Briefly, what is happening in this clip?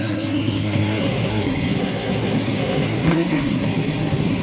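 Swaraj tractor's diesel engine running as it pulls a loaded trolley along a dirt track.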